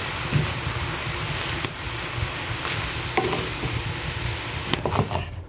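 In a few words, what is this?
knife chopping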